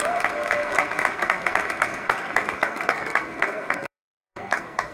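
Applause from a hall of legislators: sharp, evenly spaced claps about four a second over general clapping. The sound cuts out for half a second near the end, then a few last claps.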